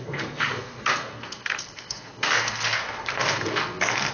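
Carrom men clicking against each other and scraping over the board as they are gathered and set out by hand: a run of short clattering and sliding noises.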